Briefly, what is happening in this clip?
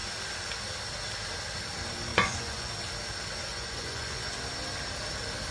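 A wide pan of rice, squid and vegetables sizzling steadily on the heat.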